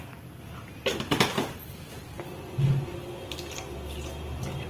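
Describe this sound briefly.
A spoon stirring in a pot of water.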